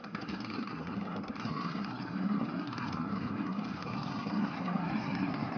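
A motorcycle engine running steadily with a low, even rumble, getting louder about half a second in.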